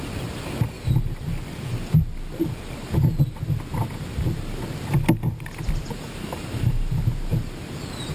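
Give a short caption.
A hooked largemouth bass being landed on a bass boat.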